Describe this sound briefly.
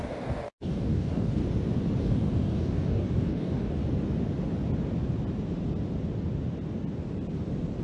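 Ocean surf washing onto a sandy beach with wind buffeting the microphone, a steady rush of noise.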